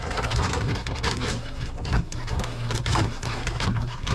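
Live blue swimmer crabs scrabbling against a plastic basket as they are handled, their shells and legs making a dense patter of small clicks and rattles over a steady low hum.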